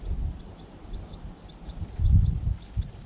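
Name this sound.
bird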